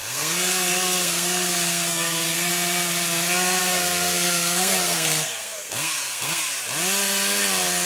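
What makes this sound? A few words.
chainsaw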